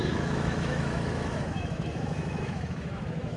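Small motorcycle and scooter engines running at low speed, a steady pulsing rumble, with voices of people around.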